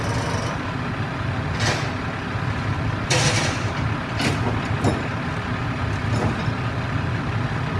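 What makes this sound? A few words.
truck engine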